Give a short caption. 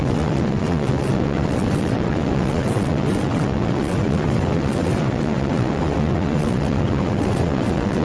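Waterfall: a steady, unbroken rush of falling water, fullest in the low and middle range, with no separate splashes or changes.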